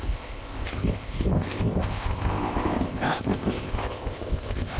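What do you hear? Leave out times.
Wind buffeting the microphone while a mountain bike rolls fast down a dirt trail covered in dry leaves. The tyres keep up a steady rumble, and a few sharp knocks and rattles come from the bike over bumps.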